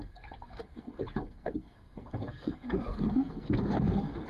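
Water slapping and lapping irregularly against the hull of a small fishing boat, the knocks growing louder in the second half.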